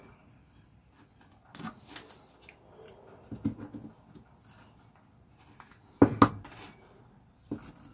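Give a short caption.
Carving knife slicing thin shavings from a fresh green stick: short, irregular cutting clicks and scrapes, a few sharper and louder than the rest.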